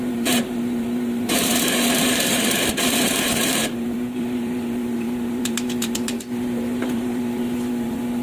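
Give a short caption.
A steady electric hum, with two louder bursts of power-tool noise.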